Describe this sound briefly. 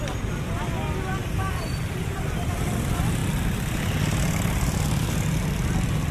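Busy street-market ambience: scattered chatter of passers-by over a steady low rumble of motor traffic.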